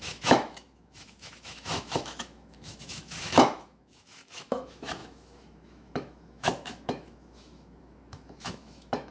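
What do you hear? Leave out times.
Kitchen knife slicing through a head of cabbage on a wooden cutting board.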